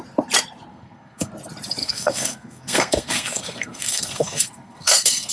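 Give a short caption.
Gear being taken out of a plastic Apache 9800 hard case: scattered knocks, clinks and rattles as items are lifted out and set down.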